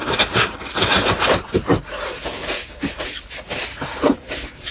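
Mealtime table noises: irregular clicks and knocks from dishes, glasses and a plastic soda bottle being handled, with eating sounds. A few louder knocks come between one and two seconds in.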